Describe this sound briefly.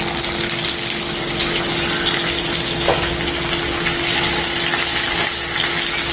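Chopped onions sizzling in hot oil in a nonstick pan as they are tipped in and stirred with a spatula.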